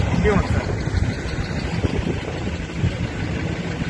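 A pickup truck driving past close by, its engine and tyres heard as a low, steady rumble.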